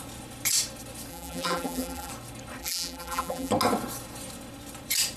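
Kubey KU203 flipper knives' D2 blades being flicked open on their bearing pivots, giving five sharp metallic snaps about a second apart as each blade locks.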